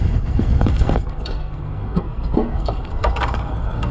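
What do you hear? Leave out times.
Scattered clicks, taps and knocks from refuelling a motorcycle: the fuel cap being opened and the pump nozzle being lifted and set into the tank filler, over a low steady rumble.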